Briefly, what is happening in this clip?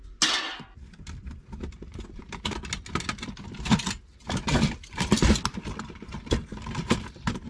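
Parts of an old Toshiba CRT television being pulled apart and handled on a plastic tray: irregular knocks, clatter and rattling of the plastic housing, sheet-metal shield and circuit boards, with several louder thumps.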